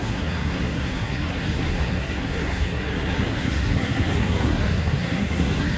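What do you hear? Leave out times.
Florida East Coast Railway intermodal freight train passing: double-stack container well cars and trailer flatcars rolling by with a steady, heavy rumble of steel wheels on the rails.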